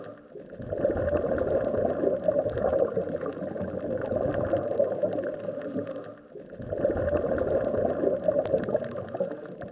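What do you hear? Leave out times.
Scuba diver breathing through a regulator, heard underwater.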